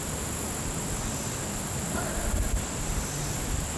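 Steady high-pitched drone of insects, with a few low bumps about two and a half seconds in.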